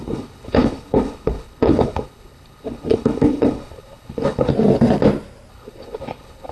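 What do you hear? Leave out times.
Plastic Schleich horse figurines being moved by hand across a surface as if walking: a series of light, irregular taps and knocks of their hooves, with soft handling rustle in between.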